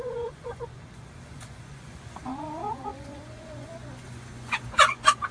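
Domestic hens making soft, low, drawn-out calls, one call wavering in pitch in the middle. Near the end comes a quick cluster of sharp taps.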